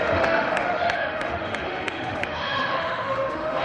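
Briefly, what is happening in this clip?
Basketball dribbled on a hardwood gym floor, repeated bounces echoing in a large hall.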